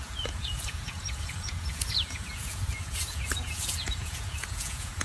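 Wind buffeting the microphone as a steady low rumble, with scattered short bird chirps and a few faint ticks over it.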